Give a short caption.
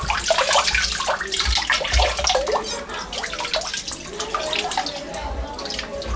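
Water pouring off a papermaking sieve just lifted out of a vat of wood-fibre pulp.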